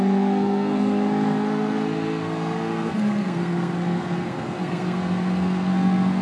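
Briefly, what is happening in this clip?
Honda Civic Si EP3's 2.0 L K20 four-cylinder pulling hard under full throttle, heard from inside the cabin, breathing through a cone air filter and a resonator-back straight-pipe exhaust.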